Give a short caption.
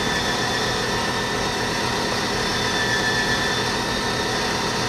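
Meade DS-114 telescope mount's electric drive motors slewing under go-to control.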